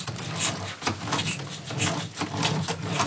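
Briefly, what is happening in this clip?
LEGO Technic pneumatic engine running on its own air supply: a fast, steady plastic clatter from its piston, valve and gears.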